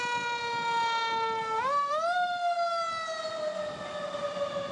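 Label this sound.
siren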